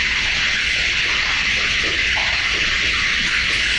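Steady background hiss, the recording's room and microphone noise, with no other distinct sound.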